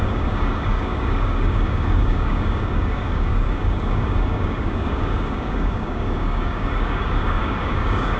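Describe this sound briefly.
CB radio receiver hiss and static over the steady road and engine rumble of a moving car, with a weak voice from a distant station faint under the noise.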